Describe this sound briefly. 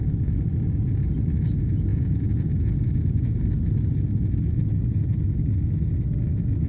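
Steady, loud low rumble inside an airliner cabin during the takeoff roll: the jet engines at takeoff power and the wheels running on the runway.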